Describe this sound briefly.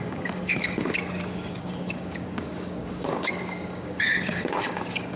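Tennis rally.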